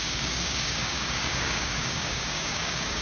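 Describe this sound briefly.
Burst water main jetting water high into the air: a steady, unbroken rushing hiss, with the spray falling back like heavy rain onto the pavement. A faint low hum runs underneath.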